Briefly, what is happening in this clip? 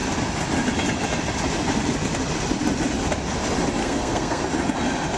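Loaded freight train of covered hopper cars rolling past close by, steel wheels running on the rails in a steady, unbroken noise.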